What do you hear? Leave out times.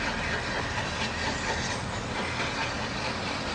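Steam-hauled passenger train pulling away, its wheels rumbling and clattering over the track.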